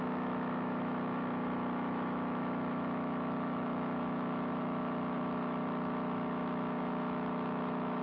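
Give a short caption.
Honda Valkyrie's flat-six engine through six-into-six Cobra exhaust pipes, running steadily at an even pitch while the bike is ridden.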